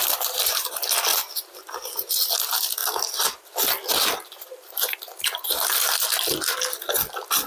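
A paper food wrapper being crinkled and torn open by hand, in rapid crackling rustles with a brief lull about three and a half seconds in.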